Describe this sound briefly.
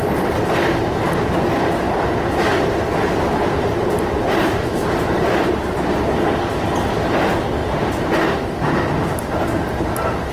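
JR Chuo Line electric commuter train heard from the cab, its motors whining and rising in pitch as it gathers speed, wheels clicking over rail joints.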